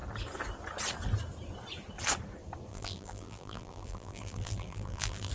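Dry fallen leaves crunching and rustling underfoot as people and dogs walk over them, with scattered sharp crackles, the loudest about half a second in and a little over one and a half seconds in.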